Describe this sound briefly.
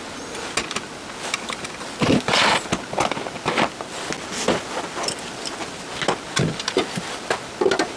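Scattered clicks, taps and knocks of small metal parts and tools being handled on a workbench while a crystal radio panel is soldered and fitted into its cabinet.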